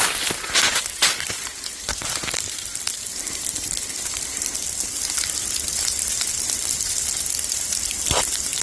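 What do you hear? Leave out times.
Irregular crunches and crackles of slow footsteps over dry ground cover, over a steady high hiss.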